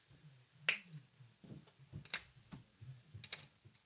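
A few faint, sharp clicks and light taps as craft supplies are handled: a small plastic acrylic paint bottle and thin wooden egg cutouts being set down on a paper plate. The sharpest click comes about a second in, with a few more over the next two and a half seconds.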